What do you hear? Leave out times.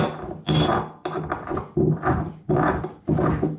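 Pestle pounding and grinding whole spices, black peppercorns among them, in a white ceramic mortar.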